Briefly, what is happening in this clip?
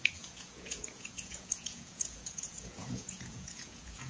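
Siamese kitten licking and chewing at a chocolate bar with faint, scattered wet clicks.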